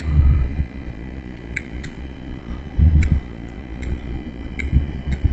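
Sharp ticks at irregular intervals, roughly one a second, over a steady high-pitched whine and a low rumble that swells now and then.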